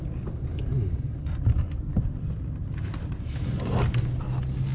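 A boat's motor running steadily, with a few light knocks on the boat.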